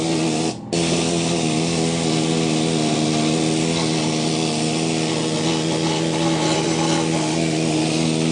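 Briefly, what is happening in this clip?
An electric power tool running at a steady speed.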